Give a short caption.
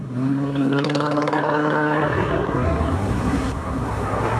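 Car engines accelerating past.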